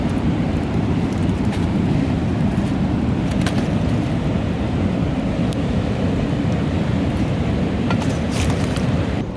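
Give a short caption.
Wood campfire burning, with a few sharp crackles and pops over a steady rushing noise.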